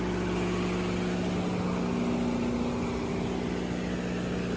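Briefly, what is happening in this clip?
Turbocharged diesel standby generator running at a steady, constant speed with an even hum. It is carrying heavy load from a load bank, near its 60 kW maximum.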